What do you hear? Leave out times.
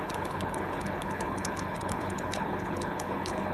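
A distant MCR800 rotary snowplow approaching along the track, its machinery a low drone that grows slowly louder, under a constant fine crackle of tiny clicks.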